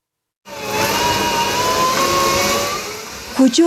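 After a brief gap of silence, an electric food-processing machine runs with a steady motor whine that rises slightly in pitch, fading near the end as a woman starts speaking.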